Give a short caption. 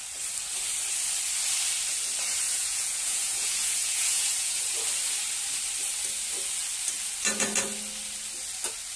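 Chopped mixed greens with pumpkin and bori sizzling as they stir-fry in a kadai, a spatula stirring through them.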